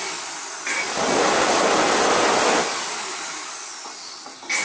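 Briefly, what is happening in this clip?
Angle grinder with a diamond stone-cutting disc grinding into the edge of a granite countertop's sink cutout, running with a dense, loud cutting noise.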